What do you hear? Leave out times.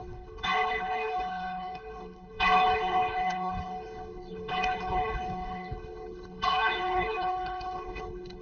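The campanone, the largest of the church's four bells, swinging full-circle ('a distesa') to ring noon.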